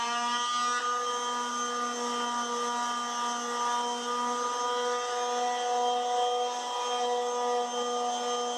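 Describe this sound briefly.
Handheld electric sander winding down.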